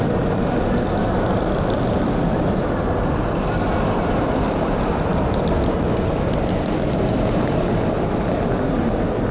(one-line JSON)
{"title": "cathedrale notre dame, rouen", "date": "2011-11-27 14:10:00", "description": "inside the cathedrale notre dame de rouen on a sunday afternoon", "latitude": "49.44", "longitude": "1.09", "altitude": "20", "timezone": "Europe/Paris"}